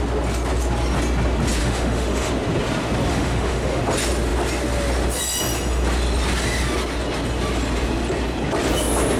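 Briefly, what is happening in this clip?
Susquehanna 2-8-2 #142's Reading six-chime steam whistle.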